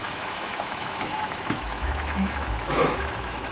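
Pot of food in kombu stock simmering gently with a soft, even bubbling, with a few light clicks.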